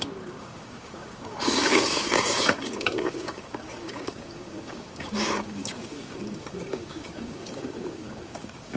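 A person eating noodle soup: chewing and slurping from a porcelain spoon, with two loud slurps, one about one and a half seconds in and a shorter one about five seconds in. Faint clicks throughout.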